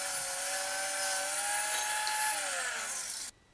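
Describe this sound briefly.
Angle grinder with a wire wheel running against a rusty antique hatchet head, scrubbing off the rust with a steady whine over a harsh hiss.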